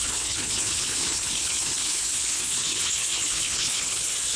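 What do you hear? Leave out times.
Compressed air forcing muddy water out of a borewell casing pipe.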